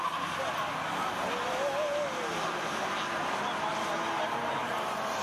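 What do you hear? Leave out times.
Classic Alfa Romeo racing coupés with twin-cam four-cylinder engines running hard at racing speed.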